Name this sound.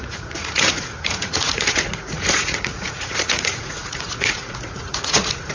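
baking paper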